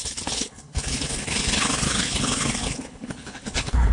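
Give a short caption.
Manual toothbrush scrubbing over teeth and tongue, a soft, rapid, scratchy brushing.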